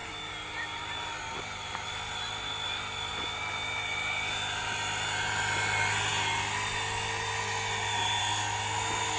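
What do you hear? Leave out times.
Electric RC helicopter on WLToys V950 mechanics, a 250-size Bell UH-1 Huey scale model, flying and hovering.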